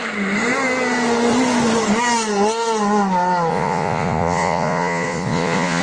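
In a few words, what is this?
rally car engine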